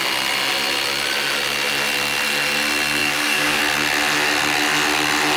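Two cordless impact drivers, a Hercules and a Milwaukee M18 Gen 4, set to speed 3 and hammering at the same time as they drive 14 mm, 6-inch lag screws under heavy load. Their motors whine and the impact mechanisms rattle, steadily and without a pause.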